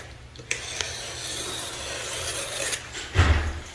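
Handling noise from the hand-held camera as it is moved: rubbing against the mic over a steady low hum, with a short, low thump about three and a half seconds in.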